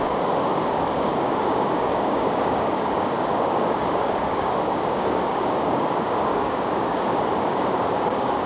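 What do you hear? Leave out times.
Steady rushing of a mountain stream, water pouring over a small cascade into a pool.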